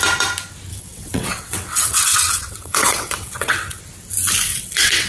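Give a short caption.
Small plastic containers handled over a glass bowl: a string of sharp clicks and taps.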